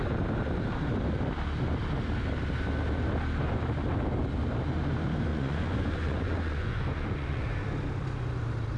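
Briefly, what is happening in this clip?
Suzuki GSX-R motorcycle being ridden, its engine giving a steady low drone under road and wind noise.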